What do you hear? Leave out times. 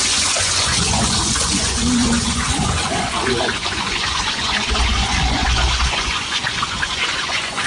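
Milk being dumped from a dairy bulk tank, pouring steadily into a slurry pit.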